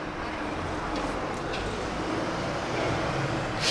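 Steady outdoor street background: a low rumble with a light hiss, typical of distant road traffic, with a short burst of noise just before the end.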